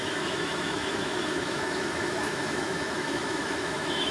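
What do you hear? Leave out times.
Jilapi batter deep-frying in a wide karai of hot oil: a steady, dense sizzle and rumble that never breaks.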